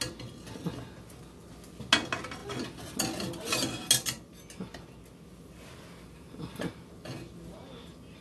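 Metal spatula scraping and clinking against a nonstick frying pan as it works around and under a quesadilla. A few single knocks at first, a busy run of scrapes and clinks in the middle, then two more knocks near the end.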